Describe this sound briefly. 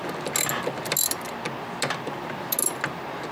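Hand ratchet clicking in short, irregular bursts as it backs out the screws on a 2002 Chevy S10's wiper motor pulse-board housing.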